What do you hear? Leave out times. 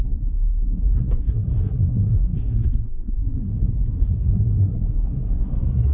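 2022 Ford Focus with the 1.0 EcoBoost mild-hybrid three-cylinder engine, driving: a steady low rumble of engine and road, with a few faint clicks.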